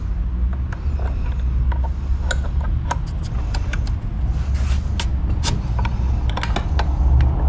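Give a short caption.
Scattered clicks and light metal clinks as a T-handle wrench turns the chain tensioner screw on a chainsaw and the segmented Powergrit chain is shifted on its bar, over a low steady rumble.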